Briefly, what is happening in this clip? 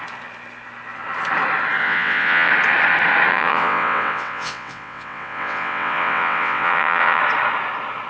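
1937 Philco 37-640 radio tuned across the shortwave band, its unmounted field-coil speaker giving out static and hiss over a steady low hum.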